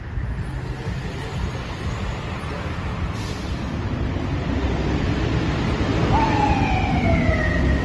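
Fire engine driving off on an emergency run: a low rumble that grows louder, with one siren tone falling in pitch about six seconds in, lasting about a second and a half.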